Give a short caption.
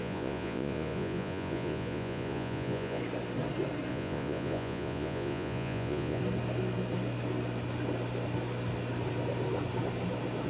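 Steady low machine hum with an even hiss, unchanging throughout.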